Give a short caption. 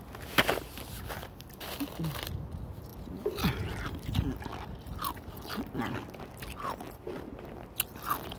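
Crunchy nugget-style 'hospital' ice chewed right at the microphone: a string of irregular sharp crunches.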